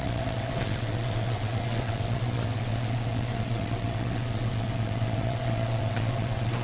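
Steady low mechanical hum with a thin, steady whine above it, with a few faint ticks.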